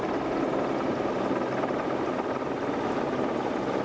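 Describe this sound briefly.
AgustaWestland Merlin helicopter running.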